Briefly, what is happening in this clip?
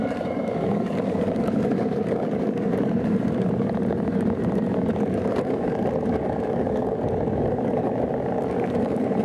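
Steady, unbroken road noise of longboard wheels rolling fast over asphalt.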